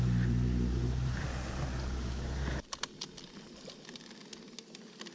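Small fishing boat's motor running with a steady hum, then stopping abruptly about two and a half seconds in. Scattered knocks and clicks follow.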